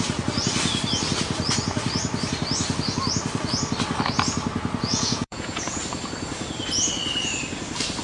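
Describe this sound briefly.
Small birds chirping repeatedly with short, high, falling calls, over scattered short knocks.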